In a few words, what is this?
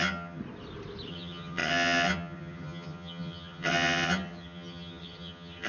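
crossing horn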